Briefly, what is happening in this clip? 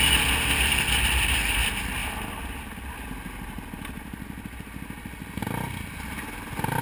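Dirt bike engine running under throttle on a gravel trail.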